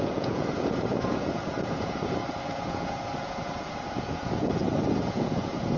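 Wind buffeting the microphone: a rough, uneven low rumble that grows louder about four and a half seconds in.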